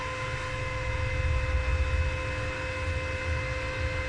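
MegaTec ZX7-225C mini inverter stick welder switched on and idling, its internal cooling fan running at full speed. It makes a steady mid-pitched hum with overtones over a low rumble.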